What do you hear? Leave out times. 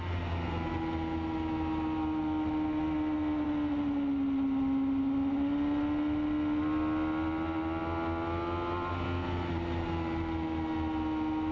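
Racing motorcycle engine heard from onboard, held at high revs with its pitch sweeping down and up through the corners.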